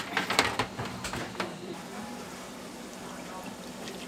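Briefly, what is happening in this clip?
Commercial kitchen work sounds.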